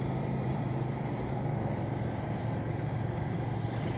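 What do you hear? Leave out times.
Motorcycle engine running steadily while riding along a street.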